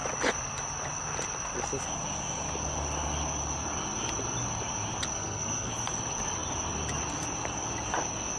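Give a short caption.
Steady high-pitched trilling of a night-insect chorus, with scattered light footsteps and clicks on pavement.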